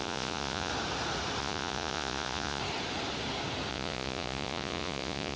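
Steady rushing roar of Burney Falls, the waterfall heard from the overlook.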